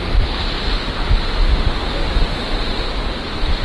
橋仔村, Beigan Township - sound of the waves
Sound of the waves, Small fishing village
福建省, Mainland - Taiwan Border, October 2014